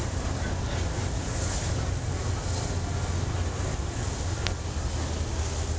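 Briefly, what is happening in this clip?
Ferry's engine running steadily under way.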